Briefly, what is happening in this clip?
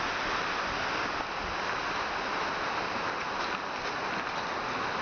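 Steady rushing outdoor ambience of wind and lake water, even in level, with no distinct events.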